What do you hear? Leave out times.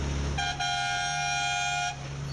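A motor vehicle's engine runs and revs up and down through stop-and-go traffic.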